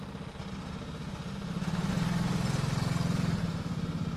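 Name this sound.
go-kart engine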